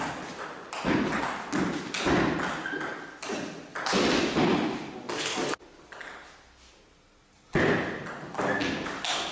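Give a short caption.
Table tennis ball knocking back and forth off bats and table in a rally, quick sharp knocks with a ringing echo.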